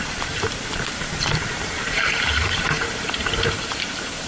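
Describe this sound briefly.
Underwater ambience picked up by a camera mounted on a speargun.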